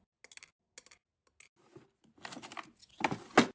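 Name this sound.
wax beads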